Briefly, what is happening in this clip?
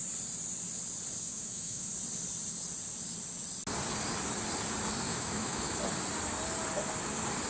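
Cicadas calling in a steady, high-pitched chorus.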